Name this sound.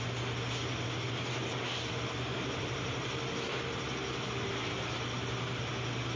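room drone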